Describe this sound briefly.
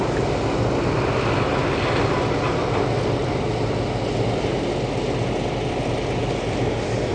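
Diesel engine of a Volvo crawler excavator running steadily, a continuous heavy rumble, with a few short knocks.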